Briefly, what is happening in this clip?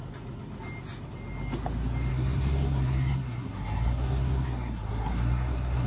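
Bulldozer diesel engine revving up and dropping back again and again as the dozer works under load pushing stone.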